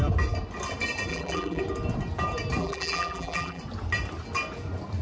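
Several dogs eating from stainless steel bowls: the bowls clink and ring in short, irregular knocks as the dogs nose and push them on the tiled floor.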